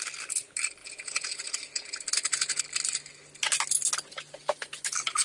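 Light metallic clicking and clinking of a hand ratchet and loose 10 mm bolts as the long bolts are taken out of the intake plenum, in irregular runs with a busier stretch in the second half.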